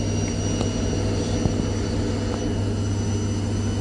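Washing machine spinning its drum: a steady motor hum with a low drone and a constant high whine.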